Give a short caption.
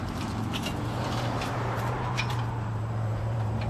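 Steel tow chain clinking and rattling in many short clicks as it is handled, wrapped and hooked onto the wrecker's underlift crossbar, over the steady hum of the tow truck's diesel engine running.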